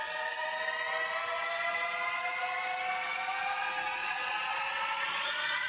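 A sustained, siren-like pitched whine with several overtones, gliding slowly and steadily upward in pitch.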